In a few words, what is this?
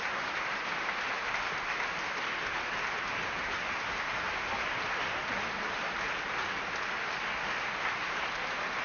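applause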